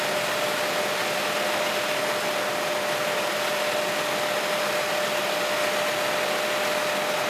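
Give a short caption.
Helicopter in flight heard from inside the cabin: a steady rush of engine and rotor noise with a constant whine running through it.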